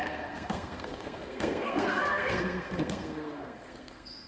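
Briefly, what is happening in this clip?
A basketball bouncing and being dribbled on the court floor during a game, with a ball-bounce knock every so often. Players and onlookers call and shout in the hall throughout.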